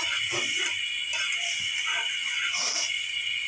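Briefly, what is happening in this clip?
Ghee-coated paratha frying on a hot iron tawa, with a steady sizzling hiss and scattered clicks and scrapes of a spatula against the griddle. A steady high-pitched hum runs underneath.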